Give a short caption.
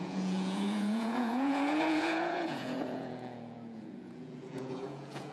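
Drift cars revving up and down again and again while sliding round the track.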